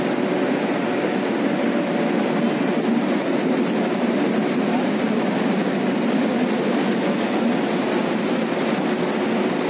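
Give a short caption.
Indian Railways WAP-7 electric locomotive creeping along the track with one wheel carried on a rail skate that slides on the rail, giving a steady, unbroken running noise of steel on rail.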